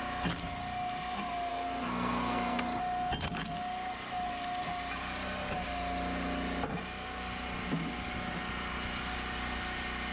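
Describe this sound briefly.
Engine-driven hydraulic log splitter running steadily while its ram forces firewood through the wedge.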